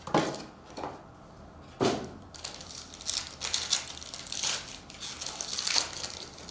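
Foil trading-card pack wrapper crinkling and tearing as it is ripped open by hand, a dense irregular crackle that starts sharply about one and a half seconds in.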